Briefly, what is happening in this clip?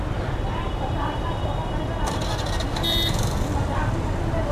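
City street traffic at a junction: motorbike and scooter engines running.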